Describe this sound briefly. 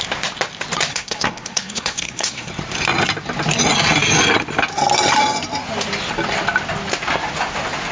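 Clinks and knocks of a frying pan and kitchen utensils on a wood-burning stove top.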